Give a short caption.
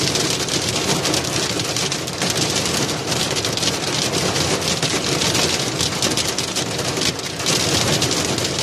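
Heavy rain pelting a car's windshield, heard from inside the car: a dense, steady hiss of drops that swells and eases slightly.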